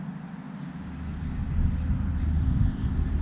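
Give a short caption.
Wind buffeting the microphone.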